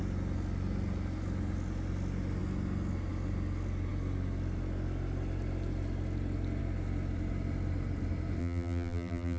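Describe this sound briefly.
Boat engine running steadily at low cruising speed, a constant low drone with even overtones.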